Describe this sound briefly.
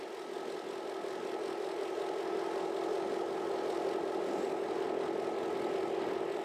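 Loud, steady engine drone with a strong hum.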